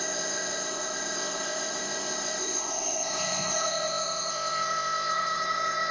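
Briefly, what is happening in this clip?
Sanyo Denki 64BM180LXUL9 spindle motor spinning up and down on a test drive.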